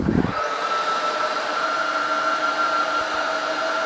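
Tineco Floor One S7 Steam cordless wet-dry floor washer starting up in automatic mode. A brief low rumble comes at the start, then the suction motor spins up within about half a second and runs with a steady whine.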